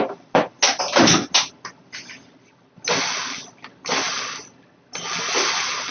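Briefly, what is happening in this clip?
Hard plastic clicks, knocks and rattles as a Bosch blow-moulded tool case is opened and its cordless drill and battery pack are handled. There are many separate sharp knocks.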